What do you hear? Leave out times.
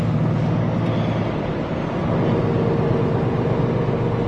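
Scania P410 truck's diesel engine pulling away and accelerating.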